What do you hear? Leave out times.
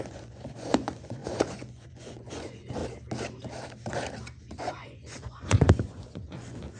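Handling noises: scraping, rustling and tapping.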